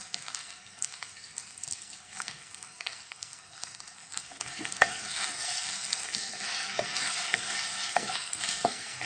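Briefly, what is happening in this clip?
Sliced onions and curry leaves sizzling in hot oil in a non-stick frying pan, stirred with a wooden spatula, with scattered knocks of the spatula against the pan.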